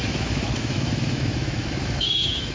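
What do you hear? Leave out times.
Slow street traffic: motorbike and car engines idling and creeping past in a steady low rumble.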